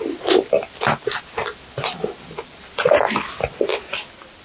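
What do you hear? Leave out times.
Close-up eating sounds: wet chewing and mouth smacks of soft strawberry cheesecake soaked in strawberry milk, with some crunch of crumble. A wooden spoon scoops and clicks in a plastic tub, and the sounds come irregularly throughout.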